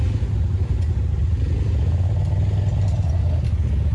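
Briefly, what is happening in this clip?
Polaris RZR Pro XP Turbo side-by-side's turbocharged twin-cylinder engine running under load while driving off-road, its pitch shifting with the throttle.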